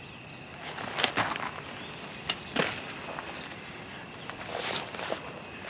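Footsteps and clothing rustling as a man stands up and moves, a scatter of short scuffs and knocks, over a faint, steady chirr of night insects.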